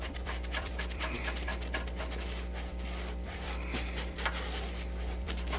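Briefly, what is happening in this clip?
Paintbrush dragging thick mixed paint across the painting surface in many short, quick scratchy strokes, over a steady low electrical hum.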